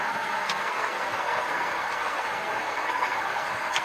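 Cessna 172 cabin noise: the piston engine running at low power, with a steady, even hum while the plane rolls out on the runway after landing.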